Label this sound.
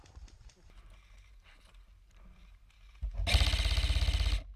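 airsoft gun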